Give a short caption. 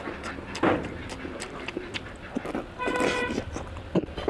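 Close-up eating sounds of rice and oily mutton curry: wet chewing and repeated lip smacks and clicks.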